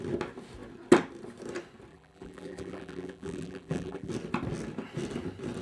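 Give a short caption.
A Phillips screwdriver turned by hand, driving a light switch's mounting screw into an electrical switch box: faint, irregular scratching of the screw and handling.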